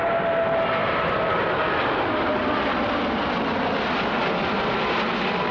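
American Airlines Boeing 777-300ER's twin GE90 turbofans at departure power as it climbs out overhead: a loud, steady jet roar with a whining tone that slowly falls in pitch.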